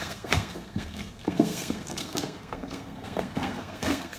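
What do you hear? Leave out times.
Crinkling and rustling of a tablecloth being pressed and smoothed against double-sided tape inside a cardboard mailing box, with scattered light taps and scrapes on the cardboard.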